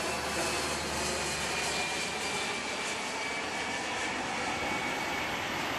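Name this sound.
jet airliner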